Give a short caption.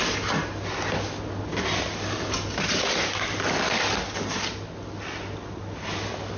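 Baker's flour being scooped with a plastic cup from a paper sack and tipped into a Thermomix bowl: the paper bag rustles and crackles and flour pours in, scoop after scoop, in about three rough bursts over a steady low hum.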